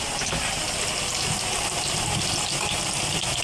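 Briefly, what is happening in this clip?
Pârjoale (minced-meat patties) frying in hot oil in a frying pan: a faint, steady sizzle with scattered small pops that grows a little louder as it goes on.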